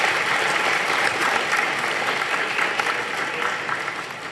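Audience of children and adults applauding, a dense patter of many hands clapping that starts to die away near the end.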